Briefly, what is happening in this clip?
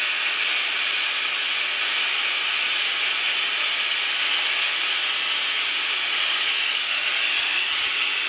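A suction pump hissing steadily as it draws power steering fluid out of the reservoir through a thin hose.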